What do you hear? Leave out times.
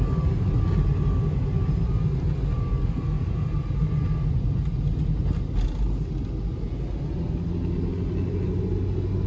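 Steady low rumble of a vehicle on the move, engine and road noise.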